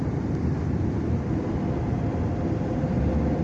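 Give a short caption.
Madrid Metro train running through a tunnel, heard from inside the passenger car: a steady rumble of wheels on rail with a faint motor whine.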